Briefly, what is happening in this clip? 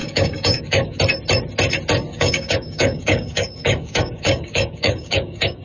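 Hammer striking a long bolt to drive it through a Toyota 4Runner's front differential mount bushing.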